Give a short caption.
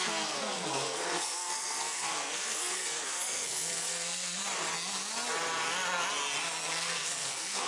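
Several 2WD radio-controlled racing buggies running together, their motors whining and gliding up and down in pitch again and again as they accelerate and brake around the track.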